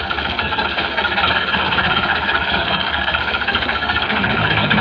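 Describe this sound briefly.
Ford 4560 tractor's three-cylinder diesel engine running steadily under load as it pulls a loaded trolley over rough field ground.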